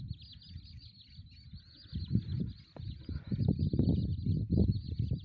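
Rapid, high-pitched chirping that goes on all the way through, many short falling notes in quick succession. Under it, irregular low buffeting on the microphone, heavier in the second half.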